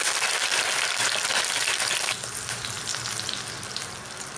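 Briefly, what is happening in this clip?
Water just poured into hot oil with mustard seeds and green chillies, sizzling and crackling in a kadai.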